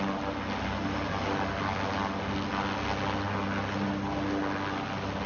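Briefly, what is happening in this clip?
Helicopter rotor and engine running steadily at close range, a constant low hum with swells of broader noise now and then, as it works a sling lift of rooftop HVAC units.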